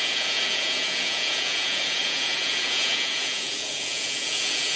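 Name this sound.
drill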